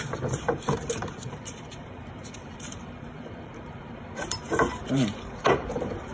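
Workshop handling clatter from a Toyota 18R cylinder head and a steel socket on a wooden bench: a few light clicks, then several knocks as the head is shifted and tipped over, ending with one sharp metallic clack about five and a half seconds in.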